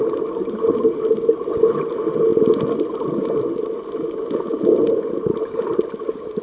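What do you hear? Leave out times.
Muffled underwater rushing and bubbling heard through a submerged ContourRoam2 action camera, a steady wash of water noise dotted with small crackles and knocks.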